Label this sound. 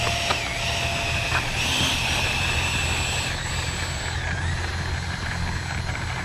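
ducted fan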